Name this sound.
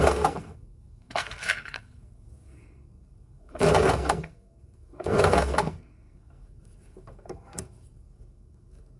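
sewing machine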